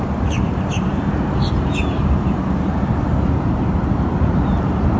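Wind rumbling on a phone microphone outdoors, with a few short bird chirps in the first two seconds and one faint chirp near the end.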